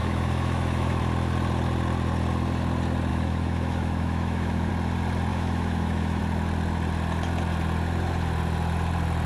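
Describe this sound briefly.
Carraro 3800 HST compact tractor's engine running steadily while the tractor pulls a subsoiler through the ground.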